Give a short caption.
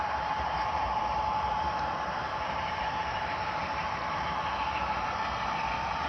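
Multi-chime diesel locomotive air horn from an HO-scale model locomotive's sound system, sounding five long blasts with short gaps, the fourth the longest, as the train approaches a road grade crossing.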